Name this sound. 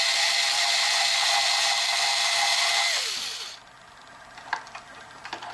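cordless drill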